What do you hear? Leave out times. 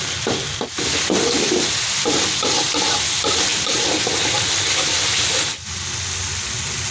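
Blended chili spice paste sizzling in a wok as a metal spatula stirs it, with frequent clicks and scrapes of the spatula against the pan. The paste is being sautéed until it is fully cooked.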